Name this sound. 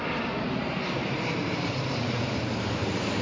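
jet airliner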